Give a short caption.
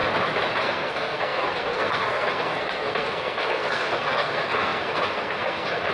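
Passenger train cars rolling steadily across a steel bridge, their wheels clicking over the rail joints.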